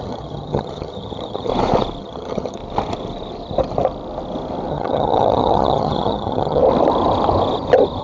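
Handling noise from a camera worn or set down close to a person moving about: rustling swells and a scatter of sharp clicks and knocks, the sharpest about seven and a half seconds in.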